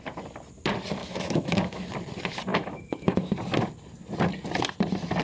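Paper rustling and crackling as a large thread-chart booklet is picked up and its pages are flipped open, in a run of irregular crinkles and small clatters.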